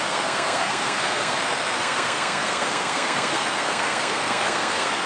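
Narrow waterfall falling into a rocky pool: a steady rush of falling water.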